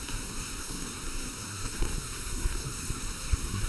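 Low, steady rumbling background noise with a constant low hum and a faint hiss; no speech.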